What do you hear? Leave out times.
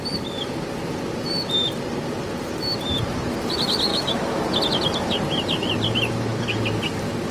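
Kenmore window air conditioner running steadily, with small birds chirping repeatedly over it.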